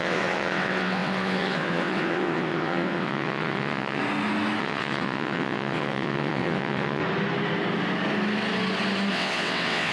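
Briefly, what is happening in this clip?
Several banger racing cars' engines running hard together as a pack races round the track: a steady, loud din of overlapping engine notes that keep shifting in pitch.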